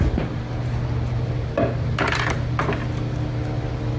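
Several short metal clinks and rattles as the push mower's brake cable and handle are handled, the loudest about two seconds in, over a steady low hum.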